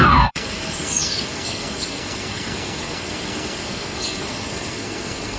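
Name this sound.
ambient noise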